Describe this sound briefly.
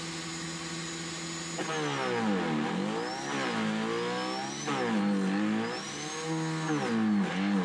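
Sterwins 2500 W electric garden shredder starting up, its motor whine rising quickly to full speed.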